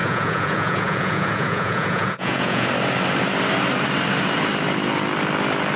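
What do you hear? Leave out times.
The twin Pratt & Whitney R-1830 Twin Wasp radial engines of a Douglas C-47 running steadily on the ground with propellers turning, the engines being warmed after seven months of sitting.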